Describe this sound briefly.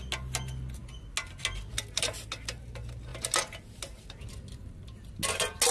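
Hand tools clinking and tapping on the steel moped frame and its bolts during dismantling: scattered sharp metal clicks.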